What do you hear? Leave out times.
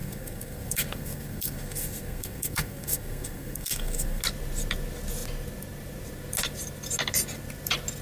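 Sharp clicks and snaps of thin laser-cut plywood as a large fretwork part is pressed out of its sheet and handled.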